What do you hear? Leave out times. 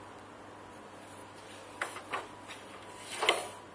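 Scattered clicks, taps and knocks from the plastic base and parts of a tabletop rice grinder being handled and shifted.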